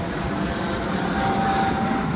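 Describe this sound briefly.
Steady low rumble of city street traffic.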